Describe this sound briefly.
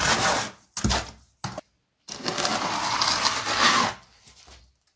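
Hand plastering: a steel trowel scraping and scooping wet cement-lime plaster and smearing it onto a block wall.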